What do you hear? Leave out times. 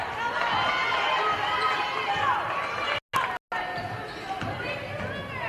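Basketball game sound: a ball being dribbled on a hardwood court under a steady mix of player and crowd voices in the arena.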